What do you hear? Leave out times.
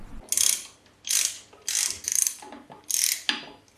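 Ratchet wrench clicking in repeated strokes as it backs out bolts on the water pump bracket of an RB30 engine block.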